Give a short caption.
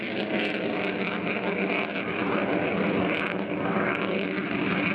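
An F-4 Phantom II jet and a P-51 Mustang flying past in formation: a loud, steady mix of jet engine roar and piston engine drone.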